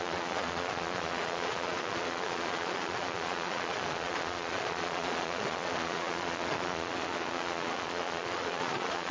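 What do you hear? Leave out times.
Shallow brook running with spring snowmelt: a steady rush and babble of water.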